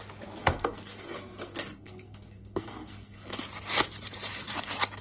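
Small cardboard box being handled and opened by hand: cardboard flaps rustling and scraping, with sharp clicks, the loudest about a second in and again near four seconds in.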